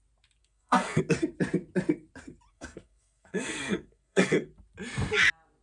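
A man coughing: a quick run of about seven short coughs, then three more spaced a little apart.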